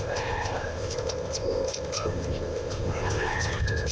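Scissors snipping through a dog's coat in short, irregular clicks, with chickens clucking in the background.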